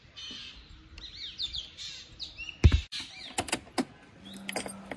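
Small birds chirping and singing in the trees, many short rising and falling calls. A single loud thump about three seconds in, with a few lighter clicks after it, and a low steady hum near the end.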